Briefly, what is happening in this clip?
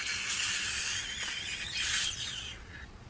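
Slime ingredient being squeezed out of a balloon.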